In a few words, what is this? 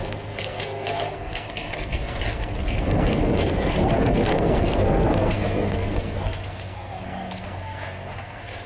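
airsoft gun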